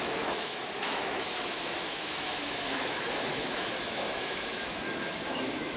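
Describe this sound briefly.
New York City subway train running along the platform: a steady, loud rumble of wheels on rail with faint high squeals and whines gliding in pitch.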